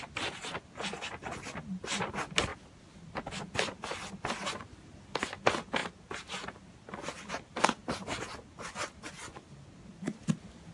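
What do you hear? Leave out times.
Irregular rustling and scraping of clothing and paper being handled: a string of short scrapes with brief pauses.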